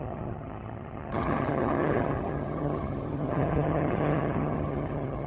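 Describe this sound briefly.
Cumbre Vieja volcano erupting: a continuous low rumble.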